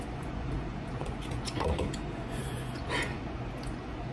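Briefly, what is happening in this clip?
Close-up mouth sounds of chewing a sauced chicken wing: small wet clicks and lip smacks.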